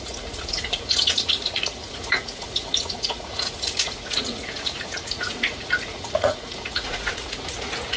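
Scattered small clicks and soft scrapes of a spoon and hands working chicken filling onto a flour tortilla, with one sharper click about six seconds in.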